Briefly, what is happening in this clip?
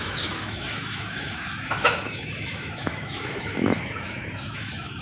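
Small birds chirping faintly in short runs of quick, high chirps over steady outdoor background noise.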